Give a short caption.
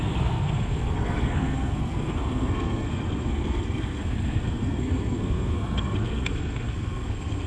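Aircraft engine passing overhead.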